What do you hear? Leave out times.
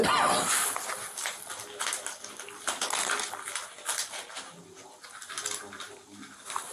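Crinkling and clicking of a clear plastic packet being unwrapped and handled close to the microphone.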